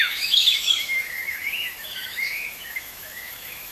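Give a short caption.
Small birds chirping and singing in bursts of quick, overlapping calls, with short lulls between the bursts.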